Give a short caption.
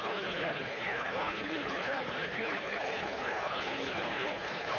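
Arena crowd noise: many voices chattering and calling out at once, a steady babble.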